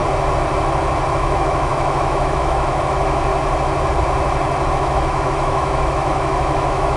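Steady drone of an RC plane's E-flite Power 10 brushless electric motor spinning an 11x7 APC propeller in flight, with an even hiss over it.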